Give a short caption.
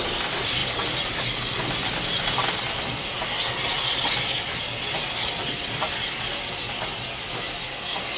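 Steady hiss of steam on the footplate of a Southern Railway Maunsell S15 steam locomotive.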